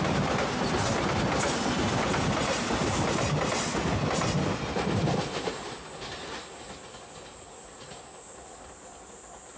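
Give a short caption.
JR Shikoku 8000 series electric limited express train passing close by at speed, its wheels clicking over the rail joints.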